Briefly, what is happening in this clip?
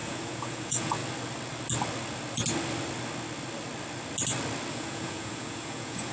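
Scattered sharp clicks of a computer mouse and keyboard, about eight in all, several in quick pairs.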